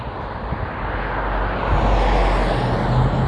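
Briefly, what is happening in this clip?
Road traffic passing: a vehicle goes by with a rising and falling rush of noise.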